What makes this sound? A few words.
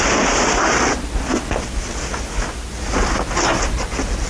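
rustling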